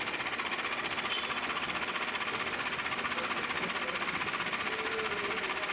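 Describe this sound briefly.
Small tracked excavator's diesel engine running hard with a fast, steady clatter while its boom and hydraulics take the machine's weight, hoisting it onto a truck bed.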